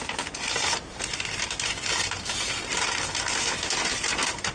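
Paper letter rustling and crinkling as it is handled and opened, in a quick irregular run of crackles.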